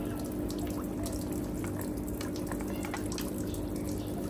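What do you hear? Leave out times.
Water trickling and splashing steadily into a tank from a small pump-fed spray, with a steady low hum and scattered small drips and ticks.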